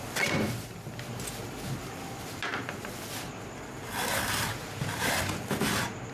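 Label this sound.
grater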